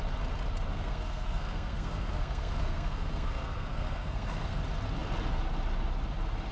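Freightliner Cascadia semi truck's diesel engine running as the truck creeps along at low speed: a steady low rumble heard inside the cab.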